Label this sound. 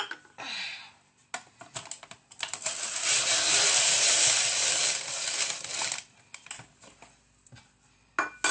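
food processor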